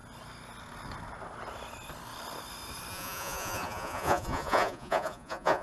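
Brushless electric motor of a Redcat Terremoto 10 RC monster truck whining, growing louder as the truck speeds toward the camera. From about four seconds in it is cut by five quick, loud scraping bursts as the tyres scrub on the gritty asphalt.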